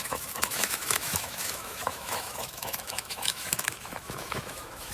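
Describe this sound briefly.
A husky lapping water from a muddy puddle, a quick regular lapping.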